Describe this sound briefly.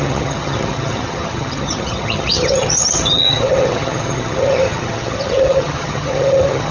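Birds calling.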